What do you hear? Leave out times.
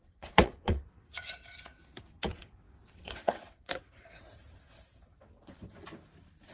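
Kitchen handling sounds: sharp knocks and clicks as a stainless mug and other items are handled and set down on the counter.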